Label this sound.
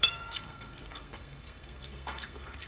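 utensils on plate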